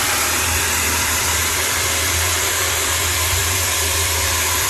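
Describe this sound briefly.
Corded drill with a side handle boring through the wall of a plastic barrel.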